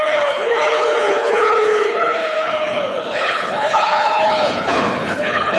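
People in a hall shouting a series of long, drawn-out calls, one after another, over crowd noise.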